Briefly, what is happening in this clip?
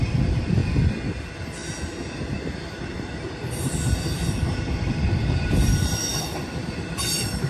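Double-stack intermodal freight train rolling past with a steady low rumble of wheels on rail.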